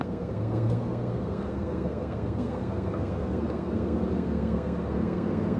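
Steady low rumble of street background noise, with a few light clinks of a metal spoon against a plate.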